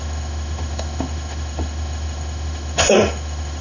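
A man's single short cough about three seconds in, over a steady low hum.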